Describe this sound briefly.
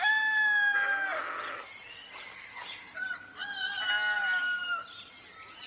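Rooster crowing.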